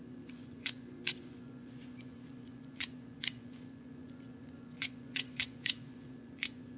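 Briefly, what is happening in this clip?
Argus AA camera's shutter mechanism being worked over and over: a run of about two dozen sharp mechanical clicks, often in pairs or threes, the pattern of the shutter being cocked and fired to test it.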